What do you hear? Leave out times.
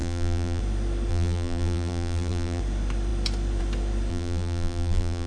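Steady low hum, unchanging throughout, with a few faint clicks now and then.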